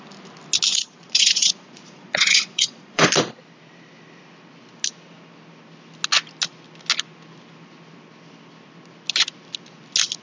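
Plastic tiles of a 15 sliding puzzle clicking and clattering in short, irregular clusters, with a firmer knock about three seconds in.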